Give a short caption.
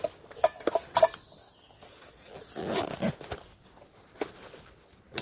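Irregular knocks, clicks and rustling of things being handled.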